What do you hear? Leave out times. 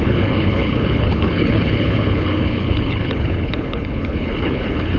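Yamaha XTZ 125's single-cylinder four-stroke engine running as the bike is ridden, its pitch rising several times as it accelerates.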